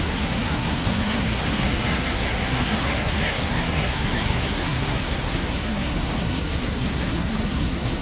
金龍湖, Dawu Township - At the lake
At the lake, traffic sound, The weather is very hot, The sound of the wind and leaves
Zoom H2n MS +XY